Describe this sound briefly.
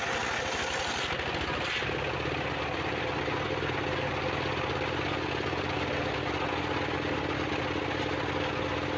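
Engine-driven homemade circular sawmill running and ripping a mahogany log lengthwise.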